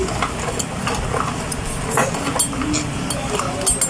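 Scattered light clicks and clinks of a small metal washer and screw being fitted at the hub of a child's tricycle front wheel, with one sharper click a little past halfway.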